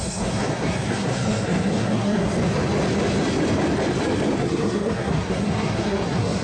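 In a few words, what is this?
freight train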